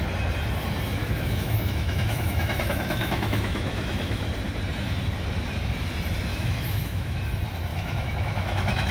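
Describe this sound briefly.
Double-stack intermodal container cars rolling past on the rails: a steady, loud rumble of steel wheels on track with scattered clicks and clatter.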